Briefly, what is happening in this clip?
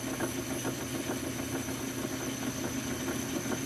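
Metal lathe running steadily while its cutting tool takes a light skim cut across a spinning metal cap, curling off chips to true up the water-jet-cut blank.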